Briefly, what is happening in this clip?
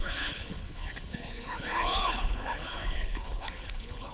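Five-a-side football on an artificial pitch: players shouting and calling to each other at a distance, indistinct, with scattered thuds of the ball being struck.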